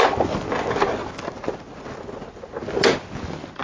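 Hand-work handling noise at the meter cupboard: light rustling and small ticks, with two sharp clicks, one just after the start and one about three seconds in.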